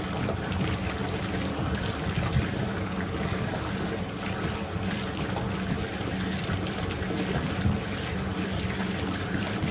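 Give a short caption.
Bathtub tap running steadily, its water pouring through a mesh strainer and splashing into a filling, foamy bath.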